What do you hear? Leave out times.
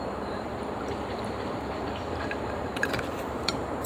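Metal kitchen tongs clicking and tapping against a plastic tray and a plate as a crab is lifted and set down.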